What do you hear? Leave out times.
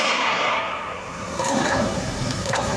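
A wooden C-clamp's screw being tightened hard under a load of about 110 kg, the wood and threads creaking and clicking with the strain.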